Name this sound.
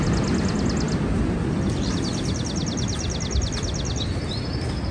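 bird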